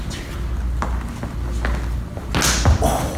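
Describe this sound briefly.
Knife-sparring movement on a wooden floor: scattered footsteps, shoe scuffs and taps, with heavy breathing from the exertion.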